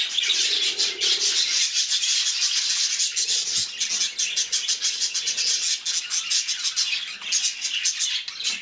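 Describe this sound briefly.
A flock of budgerigars chattering without pause: a dense, high-pitched mix of chirps, warbles and squawks.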